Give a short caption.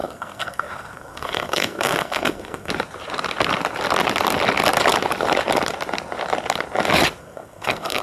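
A tea bag's packet being crinkled and torn open by hand.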